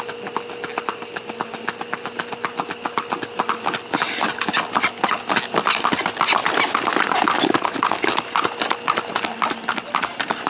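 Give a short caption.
Hoofbeats of a Rocky Mountain Horse mare gaiting on asphalt.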